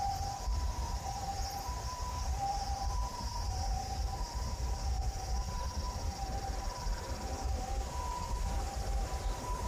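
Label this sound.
siren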